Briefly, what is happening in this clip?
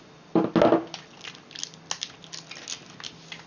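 A laptop battery pack's plastic shell and 18650 cells being pried apart with a screwdriver: a run of clicks, cracks and crinkling.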